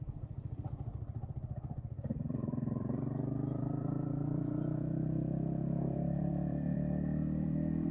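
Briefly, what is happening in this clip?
Yamaha XSR155's single-cylinder engine, heard from the rider's seat, running low and slow.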